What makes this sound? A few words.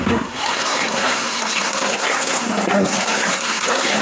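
water filling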